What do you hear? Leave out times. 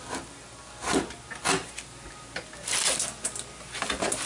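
Utility knife cutting through a corrugated plastic sign board along a traced line: irregular sharp clicks and short scraping strokes.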